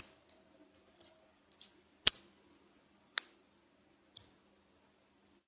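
Small neodymium magnet balls snapping together between the fingers: about ten sharp, irregular clicks, the loudest about two and three seconds in.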